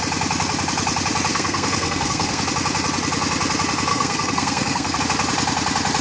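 Small tracked rice combine harvester running steadily, its engine note even throughout.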